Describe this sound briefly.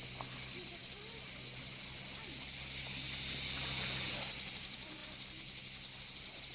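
A loud, steady, high-pitched insect chorus with a fast pulsing trill.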